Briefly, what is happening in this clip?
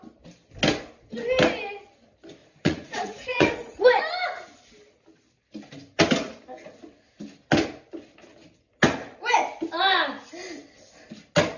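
Plastic bottles partly filled with liquid being flipped and landing on a tabletop, giving repeated sharp thuds and knocks. Children's excited voices come between the throws.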